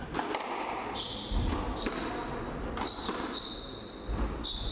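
Squash rally: the ball cracking off rackets and the court walls in a string of sharp hits every second or so, with short high squeaks of players' shoes on the wooden court floor.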